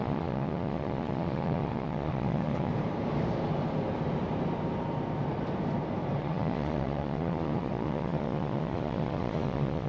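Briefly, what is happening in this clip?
Scania P410 truck's diesel engine running steadily on the move, with tyre and road noise.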